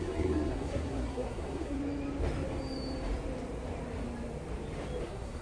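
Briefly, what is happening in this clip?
Inside a Tobu 10030 series field-chopper electric motor car as it slows.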